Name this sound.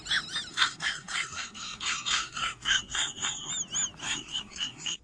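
dog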